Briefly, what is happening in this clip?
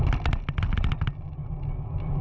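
Wind buffeting and road rumble on the microphone of a camera mounted on a moving electric mountain bike, broken by many sharp clicks and knocks as the bike rattles over bumps in the street.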